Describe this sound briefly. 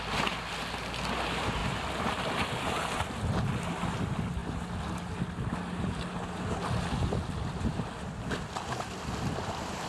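Storm-surge waves on the flooded Elbe splashing against a quay edge, with strong wind buffeting the microphone.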